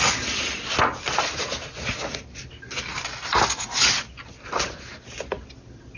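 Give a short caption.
Paper pages of a colouring book being turned by hand: soft rustling and sliding of the sheets, with a few sharp flicks as pages fall over.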